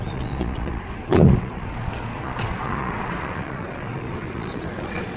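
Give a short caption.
Peugeot 108's bonnet release pulled with a click.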